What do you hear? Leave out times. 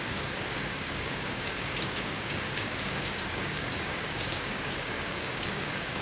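Steady rain falling: an even hiss, with frequent sharp taps of drops landing close by.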